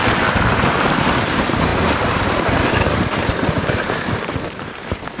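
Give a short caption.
Steady rushing noise of hurrying downhill on an icy snow trail towing a loaded toboggan, with wind buffeting the microphone.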